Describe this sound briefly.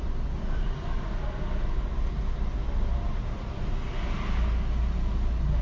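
Car driving slowly through a ferry's enclosed vehicle deck, heard from inside the car: a steady low rumble of engines.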